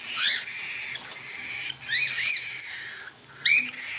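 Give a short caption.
Cockatiels giving short, sharp chirps, about seven scattered through, each a quick rise and fall in pitch, over a steady low hum.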